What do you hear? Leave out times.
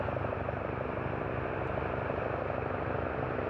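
Bell 412EP twin-turbine helicopter flying low and close. Its four-blade main rotor chops steadily over the hum of the turbines.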